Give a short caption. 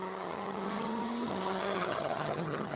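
Rally car engines at full throttle as two cars pass one after the other, each accelerating hard through the gears. Engine pitch climbs and drops back at every upshift.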